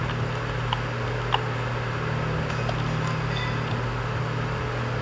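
Steady low background hum, like electrical or computer-fan noise picked up by a desk microphone, with two faint clicks about a second and nearly one and a half seconds in.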